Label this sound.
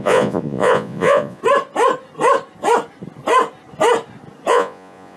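dog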